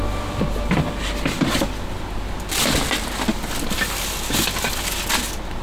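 Irregular knocks and clatter, a handful of sharp hits with the loudest about three seconds in, over a steady hiss.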